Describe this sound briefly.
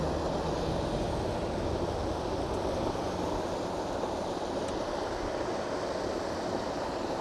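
Steady outdoor background noise of wind and water.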